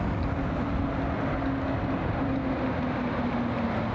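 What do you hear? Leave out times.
Heavy road traffic passing: lorries, a refuse truck and vans driving by, their engine notes falling in pitch as they go past, under a steady roar of tyres and wind on the microphone.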